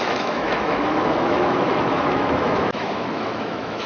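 Water bus under way: its engine running with water rushing past the hull, a steady noisy rush. It swells over the first three seconds, then drops suddenly with a click.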